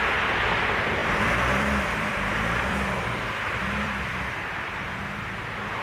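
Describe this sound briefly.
Steady street noise from an electric tram drawing slowly nearer on its track and from road traffic.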